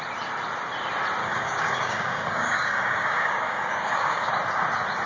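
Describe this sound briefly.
Steady outdoor background noise with faint, scattered bird calls.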